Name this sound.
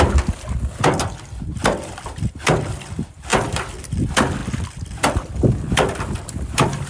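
ice chopping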